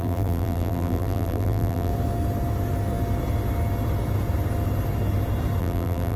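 Mi-8MTV-1 helicopter heard from inside its cabin: the twin turboshaft engines and rotor make a loud, steady, deep drone with a high whine held on top, unchanging throughout.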